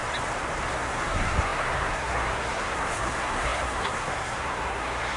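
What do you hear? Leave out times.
Steady hiss and wash of choppy harbor water.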